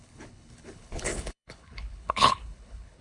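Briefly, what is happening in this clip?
Inkjet printer printing: a soft whir.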